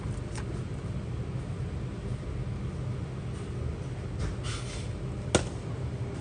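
Steady low hum of a convenience store's background, with a brief crinkle of plastic and one sharp click about five seconds in as a plastic-wrapped instant noodle cup is handled.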